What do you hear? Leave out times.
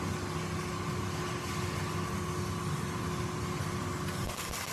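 Flux-cored arc welding.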